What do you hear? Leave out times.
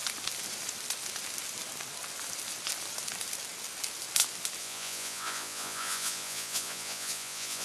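Wood campfire crackling and hissing, with many sharp pops.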